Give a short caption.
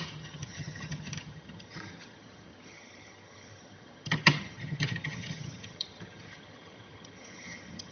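Small screwdriver and tiny screws clicking and tapping against a graphics card's circuit board and metal parts, in a few scattered sharp clicks.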